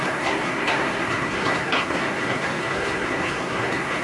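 Light metallic clicks and ticks of tongs and a wooden frame being set onto a toaster oven's wire rack, with one louder clink about two seconds in.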